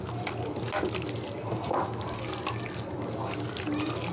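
A hand squishing small chicken pieces through a wet batter of arrowroot flour, maida and water in a bowl, with two sharp clicks about a second apart.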